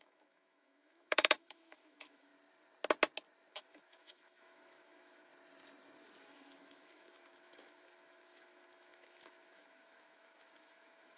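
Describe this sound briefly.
Mallet striking a leather punching tool.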